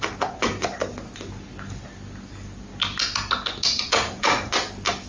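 Typing on a laptop keyboard: runs of light key clicks, about four or five a second, with a pause of about a second and a half in the middle.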